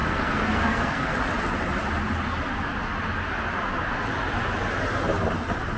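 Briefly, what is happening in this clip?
City street traffic: a steady low rumble.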